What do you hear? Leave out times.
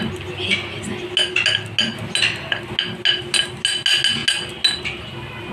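Black metal measuring cup knocking and clinking against glass mixing bowls as flour is scooped into it and levelled off.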